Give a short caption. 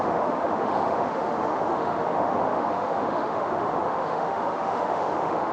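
Steady rumbling noise of a train approaching from a distance.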